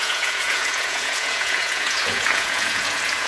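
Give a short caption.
Boneless chicken pieces sizzling in hot oil and fried ginger-garlic paste in a nonstick frying pan.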